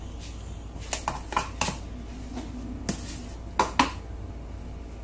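A handful of light clicks and taps from a table knife and bread slices against a plate as sandwiches are handled, clustered in the first four seconds, over a faint steady low hum.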